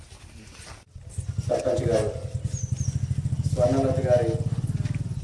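A vehicle engine running with a fast, even low pulse, starting abruptly about half a second in, with voices talking over it.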